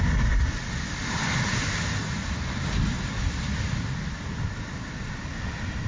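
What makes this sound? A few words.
wind and surf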